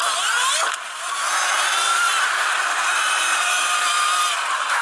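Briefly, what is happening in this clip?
Sur-Ron Light Bee electric dirt bike's motor whining under throttle over a steady rush of wind and tyre noise.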